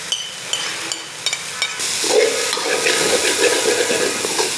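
Metal slotted spoon stirring chicken mince frying in a metal karahi: a few sharp clicks of the spoon first, then about two seconds in steady scraping and clinking against the pan over the sizzle of the frying mince.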